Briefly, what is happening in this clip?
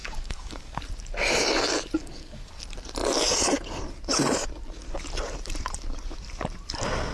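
Close-miked eating of a glazed braised pork knuckle.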